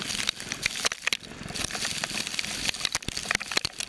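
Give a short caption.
Sikorsky CH-53 heavy-lift helicopter hovering close overhead: rotor and turboshaft engine noise.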